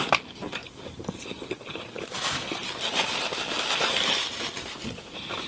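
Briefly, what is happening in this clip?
A person biting into and chewing a breakfast sandwich on a lightly toasted everything bagel.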